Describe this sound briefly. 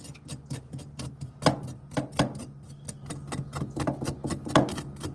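Chinese cleaver slicing fresh ginger on a wooden cutting board.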